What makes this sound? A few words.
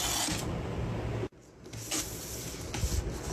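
tear strip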